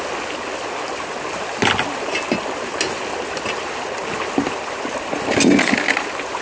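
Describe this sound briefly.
Small stream rushing and splashing over rocks, a steady water noise, with scattered short knocks and clatters over it.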